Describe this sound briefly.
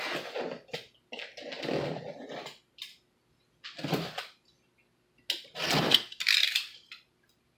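Utility knife slicing through packing tape and cardboard on a shipping box, with cardboard scraping and rustling in irregular bursts.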